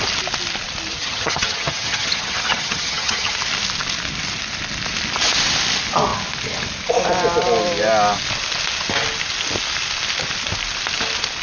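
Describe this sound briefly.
Rainbow trout fillets sizzling on a wire grill rack over a wood fire, a steady hiss scattered with small crackling pops.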